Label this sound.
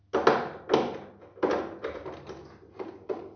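screwdriver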